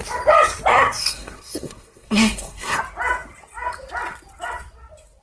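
Puppies yipping and barking in short, high calls, a quick run of them about two a second, growing fainter and stopping about four and a half seconds in: excited play calls.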